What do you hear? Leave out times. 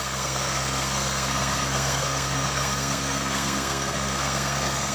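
Pilatus PC-6 Turbo Porter's turboprop engine running at ground idle with the propeller turning: a steady low drone under a high turbine whine.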